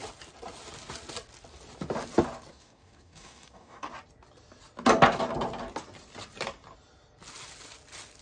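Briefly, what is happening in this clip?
Plastic packaging being handled: clear plastic wrap crinkling and rustling, with scattered clicks and knocks.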